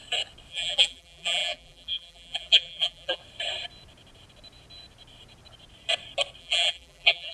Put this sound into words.
Sound effects > Objects / House appliances
COMRadio-Blue Snowball Microphone, MCU Hand Turbine, Tuning, FM Band Nicholas Judy TDC
A hand turbine radio tuning. FM band.
band, Blue-brand, Blue-Snowball, fm, fm-band, hand, radio, tuning, turbine